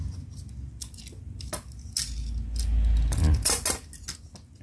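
Light metallic clicks and clinks from an aluminium U-frame coping saw and its thin blades being handled, with a louder cluster of sharp clicks about three and a half seconds in as the frame is taken apart from its handle.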